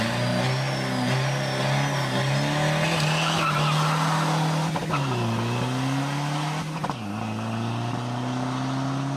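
Diesel pro street 4x4 drag truck's engine accelerating hard, its pitch climbing steadily. The pitch drops at two gear changes, about four and a half and six and a half seconds in, and climbs again after each.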